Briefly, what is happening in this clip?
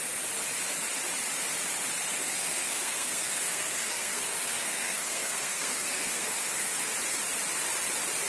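Steady rushing of a waterfall: an even, unbroken hiss of falling water.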